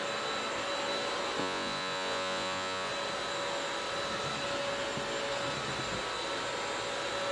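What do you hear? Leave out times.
Bissell CrossWave 1785A wet-dry vacuum mop running steadily as it is pushed over a hardwood floor: an even rushing sound of suction with a steady motor whine.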